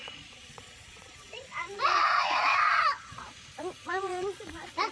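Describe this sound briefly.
Children squealing and shrieking as they run through a lawn sprinkler's cold spray.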